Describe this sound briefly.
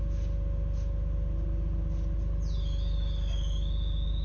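Steady low engine drone, like an idling vehicle, under scattered knocks of wood and metal being handled.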